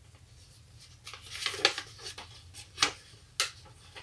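Paper instruction leaflet and small packaging being handled and unfolded: soft rustling from about a second in, with several sharp paper crackles.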